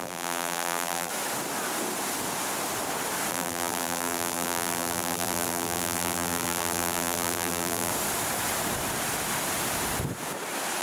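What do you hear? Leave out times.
Water gushing under high pressure from a sheared fire hydrant: a loud, steady rushing hiss that dips briefly a few times.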